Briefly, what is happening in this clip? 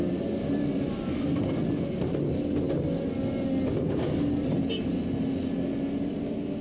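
Caterpillar 320D excavator's diesel engine running steadily under load, heard from inside the cab while the hydraulics work the boom and bucket.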